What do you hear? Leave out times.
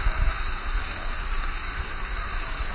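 Food frying in hot oil in a cast-iron skillet.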